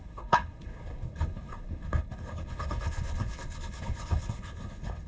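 Sanding block rubbed back and forth over a painted sheet-metal lawnmower engine cover, scuffing the paint to give it a rough key for primer; the strokes grow quicker and busier about halfway through. A single sharp knock about half a second in.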